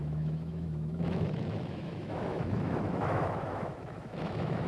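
Rumbling battle noise: a low steady hum for about the first second, then rushing swells of noise like distant explosions, the loudest a little over three seconds in, with another swell near the end.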